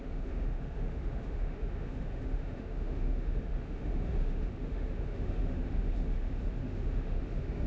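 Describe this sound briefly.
Cabin noise of a 1-ton truck cruising at highway speed: a steady, low rumble of engine and tyres on the road.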